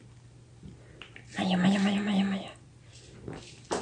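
A person's voice: one drawn-out vocal sound held at a steady, low pitch for about a second, midway through.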